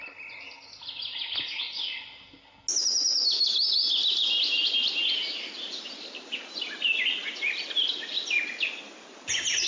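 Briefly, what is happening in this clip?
Birds chirping and singing in a busy chorus of quick, high trills.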